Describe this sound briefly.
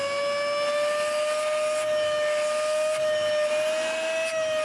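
Hoover Dustmanager 2200 W bagless upright vacuum cleaner switched on.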